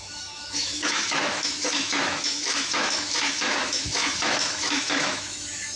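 Small servo-driven humanoid robot walking, its servo motors whirring and clicking in short spurts about four times a second with each joint movement. This starts about half a second in and quiets near the end.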